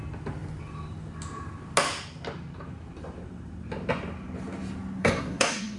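Plastic retaining clips on a Honda Civic's windshield cowl panel snapping loose as they are popped out by hand: four sharp clicks, one about two seconds in, one around four seconds and two in quick succession near the end.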